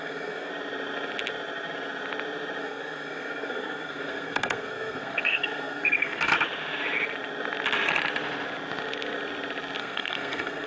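Steady background hiss with scattered sharp clicks and a few short high chirps.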